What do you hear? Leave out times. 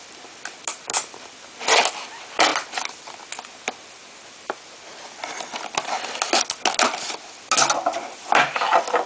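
A taped clear plastic retail box being cut open with a knife and handled: scattered clicks, taps and scrapes of plastic.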